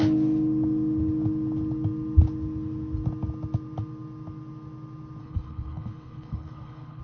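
A held keyboard chord ringing on and slowly fading away, with scattered light clicks and a soft thump about two seconds in.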